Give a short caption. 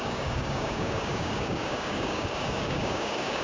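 Steady, loud rumble and rush of a vehicle in motion.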